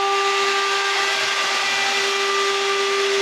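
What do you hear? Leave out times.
1325 CNC wood router running, its spindle giving a steady high whine as the V-bit engraves grooves into a wooden door panel, over a hiss of cutting. Fainter higher tones come and go as the head moves.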